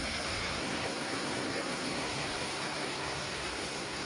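Steady hiss of two oxy-fuel cutting torches on a CNC gantry beam-cutting machine as they cut through steel beams.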